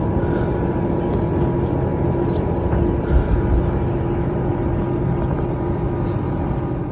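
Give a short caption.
Wild birds chirping and calling in short, scattered notes.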